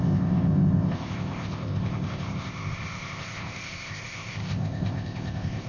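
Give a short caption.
Barreto 3107C wood chipper running steadily at full speed, a constant engine drone.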